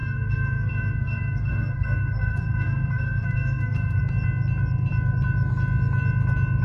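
Railroad grade-crossing warning bell ringing with rapid, evenly spaced strokes as the crossing is activated and its gates come down, over a steady low rumble that grows slowly louder.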